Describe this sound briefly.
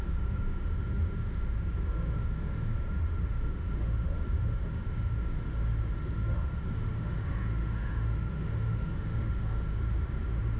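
Cabin noise of a Boeing 777-200ER with Rolls-Royce Trent 892 engines while taxiing: a steady low rumble heard through the fuselage, with a thin steady whine running on top.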